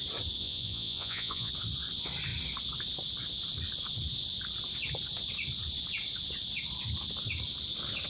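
Outdoor rural ambience: a steady, high insect drone throughout, and in the second half a bird giving short chirps, about two a second.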